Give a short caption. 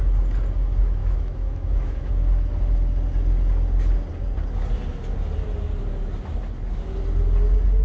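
City bus running, heard from inside the passenger cabin: a steady deep engine and road rumble with a faint whine that dips and rises in pitch, and a few brief rattles.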